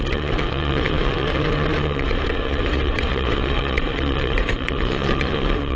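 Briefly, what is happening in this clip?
Honda TRX450 ATV's single-cylinder four-stroke engine running under load as the quad rides a dirt trail, its pitch rising and falling several times as the throttle is worked, over steady wind and trail noise.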